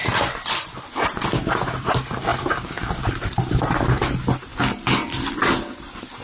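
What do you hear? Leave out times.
Irregular rustling and short clicks of a diamond painting canvas being rolled up and handled on a wooden table.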